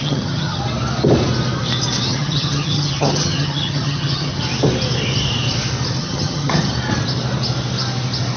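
Background ambience: a steady low hum with small birds chirping faintly and repeatedly. A few soft knocks stand out, the loudest about a second in.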